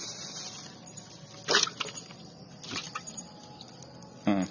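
Handling noise from a plastic fish bucket and bag: a few sharp clicks and knocks, the loudest about two seconds in, with a brief pitched sound near the end.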